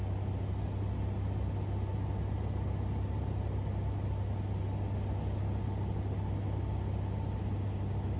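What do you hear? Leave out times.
Cessna 182's six-cylinder piston engine and propeller running steadily, heard inside the cabin as a loud, even low hum with air rushing over it.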